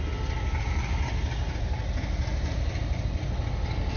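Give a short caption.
Diesel locomotive engine running with a deep, steady rumble as it hauls a passenger train slowly past.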